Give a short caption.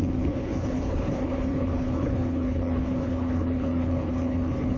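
Speedboat engine running steadily under way, with the rush of water and wind.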